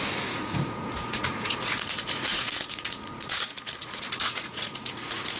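Foil wrapper of a baseball-card pack crinkling as it is torn open by hand: a rapid run of sharp crackles that starts about one and a half seconds in.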